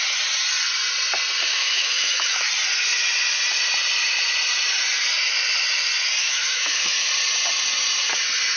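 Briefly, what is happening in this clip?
Numatic Henry cylinder vacuum cleaner running, its hose nozzle sucking air over a fabric car seat with a steady rushing hiss and a few short scrapes of the nozzle on the cloth.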